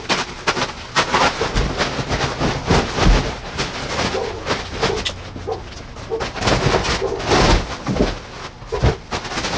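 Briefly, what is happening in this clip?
Plastic stretch wrap and cardboard being cut and torn off a gun safe: dense, irregular crackling and crinkling, with the odd short squeak as the film is stretched and peeled away.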